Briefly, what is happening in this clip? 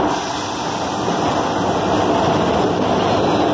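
A WAG5 electric locomotive and its passenger coaches passing close by. It makes a steady rush of wheels on rail, with a faint low hum running under it.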